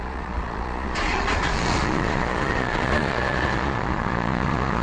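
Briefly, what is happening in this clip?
Road traffic on a busy city street.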